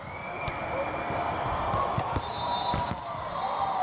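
Volleyballs being spiked and bouncing on a hardwood gym floor: a string of sharp smacks every half second or so, over steady chatter from players and spectators in a large hall.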